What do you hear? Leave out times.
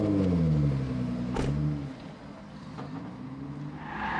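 Nissan VR38DETT twin-turbo V6 in a 200SX S13 drift car.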